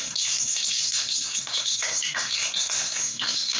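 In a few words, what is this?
frying garlic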